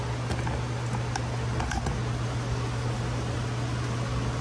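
Steady low hum of a running fan, with a few light clicks in the first two seconds as a tool is handled at a bench vise.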